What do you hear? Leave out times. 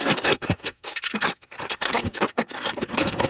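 Nuts and bolts being fitted and tightened on the wear bars of a steel snow plow blade: quick, irregular metal clicks and scrapes with short pauses between runs.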